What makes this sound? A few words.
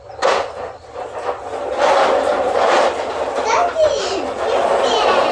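child voice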